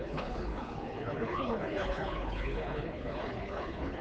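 Indistinct chatter of several shoppers' voices, steady and overlapping, with no single voice standing out.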